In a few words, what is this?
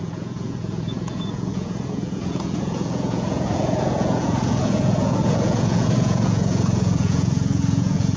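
vehicle engine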